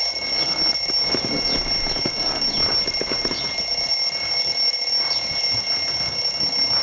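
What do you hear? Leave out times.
Alarm clock ringing with a steady, unbroken high-pitched tone, over faint regular ticking.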